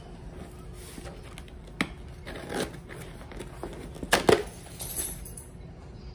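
Handling noises from a cardboard shipping box: a few knocks and short scraping rustles, the loudest a pair of sharp knocks about four and a half seconds in.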